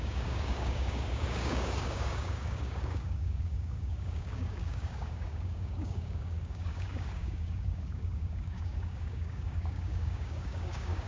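Small waves washing onto a sandy beach, the surf swelling about a second in and then easing, over a steady low rumble of wind on the microphone.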